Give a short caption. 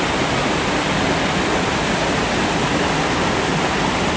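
Tenga Falls, a 40-metre waterfall, pouring down as a steady, even rushing of water.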